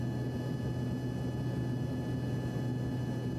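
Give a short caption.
Steady drone of the Embraer 145's rear-mounted Rolls-Royce AE 3007 turbofans heard inside the passenger cabin: a loud, even low hum with a few steady whining tones above it, holding constant with no spool-up or change.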